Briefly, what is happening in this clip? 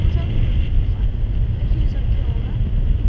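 Wind buffeting the microphone and a steady low rumble while riding a four-seat Poma chairlift uphill. A steady high whine drops in and out.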